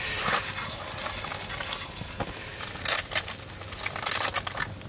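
A few faint scrapes and clicks of a frying pan and spatula as fried eggs are served onto bread, the loudest about three seconds in, over a low steady hiss.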